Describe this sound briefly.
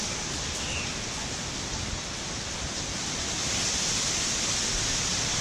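Hurricane-force wind and heavy rain making a steady rushing noise.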